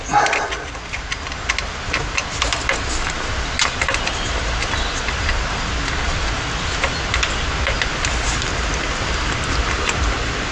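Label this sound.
bolt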